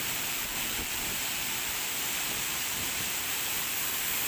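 Waterfall of two streams plunging into a rock pool: a steady rush of falling water.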